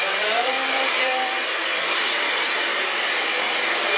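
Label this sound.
vacuum cleaner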